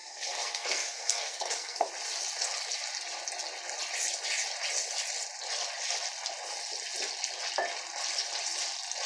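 Carrots and onion with tomato paste frying in oil in a pan, sizzling and crackling steadily, stirred with a wooden spatula.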